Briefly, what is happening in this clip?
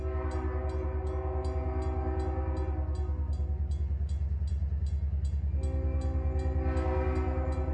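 EMD GP38 diesel locomotive sounding its multi-chime air horn in the grade-crossing signal, long, long, short, long, over the steady rumble of its diesel engine as it approaches and passes.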